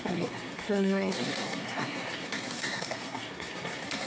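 Wire whisk beating thick gram-flour batter in a steel bowl: a steady wet swishing with faint ticks of the wires against the steel.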